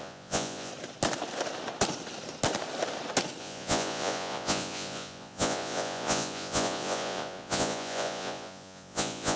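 Pyro Art "Ivaldi" fireworks battery firing shot after shot: sharp reports about one and a half times a second, a few coming in quick pairs, over a continuous hiss and crackle of burning effects.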